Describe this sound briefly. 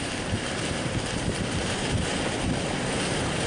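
Strong gusty wind buffeting the microphone: an uneven low rumble over a steady rush of wind.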